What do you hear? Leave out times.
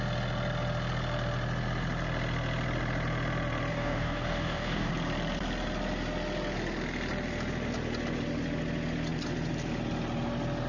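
Compact farm tractor's diesel engine running steadily under load as it pulls a disc plough through soil.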